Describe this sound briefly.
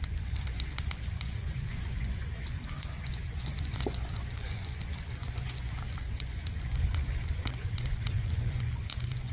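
Small wood fire crackling, with scattered sharp pops and snaps, under two salt-crusted fish grilling on a stick rack. A low steady rumble runs beneath.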